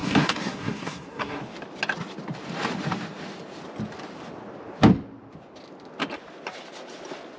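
Irregular knocks and clattering, with one loud, sharp thump about five seconds in, then a few faint clicks.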